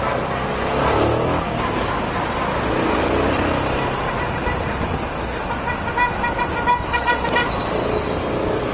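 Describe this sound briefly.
Bajaj motorcycle engine running while riding in city traffic, with wind and road noise.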